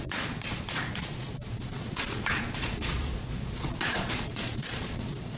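A deck of oracle cards being shuffled by hand: soft, irregular taps and flicks of the cards against each other, a few a second.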